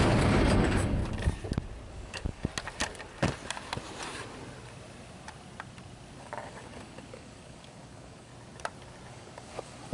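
Steel sectional garage door closing under its opener: a loud steady running noise that fades out about a second in as the door comes down. Scattered light clicks and taps follow.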